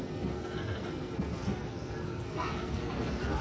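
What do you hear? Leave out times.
Interior running noise of a Toden Arakawa Line 7000-series tram (car 7001) in motion: a steady low rumble from the motors and wheels with scattered clicks and knocks from the wheels on the rails.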